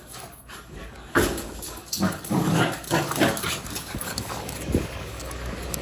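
An English cocker spaniel puppy and an Australian shepherd puppy play-fighting, with a run of short, irregular dog noises starting about a second in.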